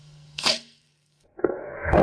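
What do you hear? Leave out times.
A .22 Weihrauch HW97K spring-piston air rifle shooting pellets into a row of peppermint candies on a wooden board.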